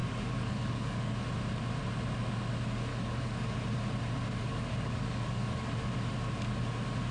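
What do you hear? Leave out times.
Steady, unchanging drone of a ship's engines and machinery heard on deck: a deep hum with a faint higher tone held above it.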